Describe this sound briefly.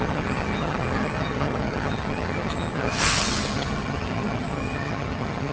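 Volvo B7RLE single-deck bus's straight-six diesel engine running as the bus drives, heard from inside the saloon, with small squeaks and rattles from the fittings.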